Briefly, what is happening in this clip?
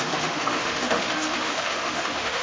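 Juice from salted diced zucchini trickling and splashing into a stainless steel sink as the pieces are pressed by hand in a plastic bowl.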